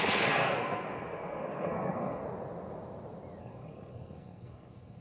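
A single shot from an SKS semi-automatic rifle in 7.62×39mm, a sharp crack just after the start, followed by a long rolling echo that swells again about one and a half seconds in and fades away over several seconds.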